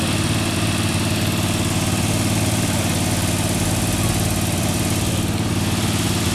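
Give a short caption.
Small motorised sidewalk sweeper's engine running steadily close by.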